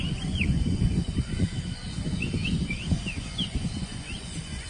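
Bird calls: runs of short, arched chirps, several in quick succession near the start and again around the middle, then a longer drawn-out note near the end, over a low rumbling noise.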